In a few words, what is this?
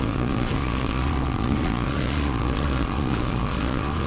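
engine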